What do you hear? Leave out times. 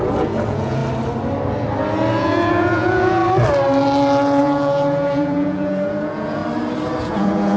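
Race car engines at full throttle passing along a straight, their note rising in pitch through each gear and dropping sharply at each gear change, with more than one car heard at once.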